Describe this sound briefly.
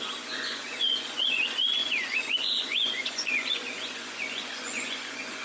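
Songbirds singing in repeated fast, warbled phrases of rising and falling notes, several birds overlapping.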